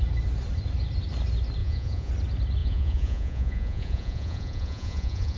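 Outdoor ambience: a steady low rumble with faint, high-pitched chirping trills during the first half.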